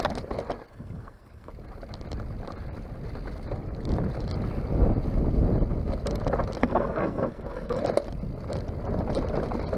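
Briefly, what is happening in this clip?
Mountain bike descending a dirt trail at speed: wind rushing over the microphone, tyres running over dirt and the bike rattling, with frequent knocks over bumps.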